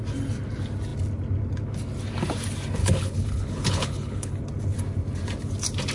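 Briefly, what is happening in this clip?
Plastic spring clamps being picked up and clipped onto the edges of a tablet to hold a newly fitted screen in place: scattered light clicks and handling noise over a steady low hum.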